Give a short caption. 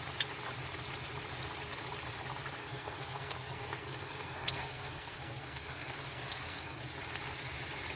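Chicken karahi gravy of chicken and tomato bubbling and sizzling steadily in a karahi as it cooks down, with a handful of sharp clicks as a metal spatula stirs it.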